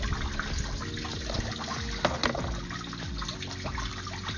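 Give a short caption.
Knife scraping and cutting a fresh fish on a cutting board: quick wet scratching and small clicks.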